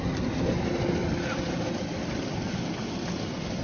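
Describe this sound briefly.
A rice combine harvester's engine running steadily in the distance, a low continuous rumble with a faint steady hum in it.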